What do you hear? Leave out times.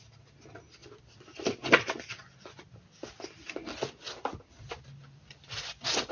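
Pages of a paperback book being flipped and leafed through by hand: faint, scattered paper rustles and flicks.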